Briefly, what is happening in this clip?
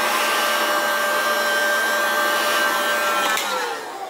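Handheld electric heat gun switched on.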